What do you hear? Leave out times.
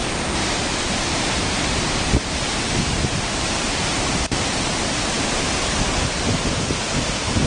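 Telun Berasap waterfall's high, powerful flow plunging into its pool: a loud, steady rush of falling water.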